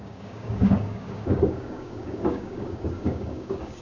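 Homemade oat milk poured from a glass bottle into a steel pot of oats, coming out in a series of short, uneven low glugs.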